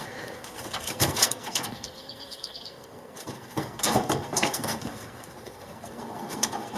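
Rabbits scuffling and shifting their feet on a wire-mesh cage floor and loose greens as the buck mounts the doe, heard as a few short, soft rustling bursts about a second in and again around four seconds in.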